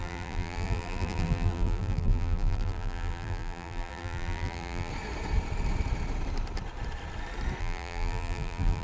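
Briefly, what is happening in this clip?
Traxxas X-Maxx electric RC monster truck driving off, heard from on board: its motor whine rises in pitch with each burst of throttle over a steady rumble of tyres and jolts on grass and dirt.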